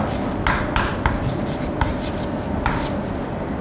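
Writing on a green board: soft strokes of the pen with a scatter of short, sharp taps as the letters are put down.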